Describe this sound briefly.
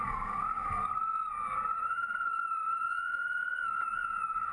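Wind on a kite's rig and camera: a steady high whistle that wavers a little in pitch, over a low wind rumble on the microphone.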